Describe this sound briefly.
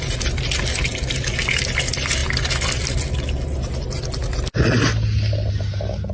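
A duck dabbling in a plastic cup of ice water, giving short bursts of slurping and splashing with ice shifting in the cup, over the steady low hum of a car's idling engine.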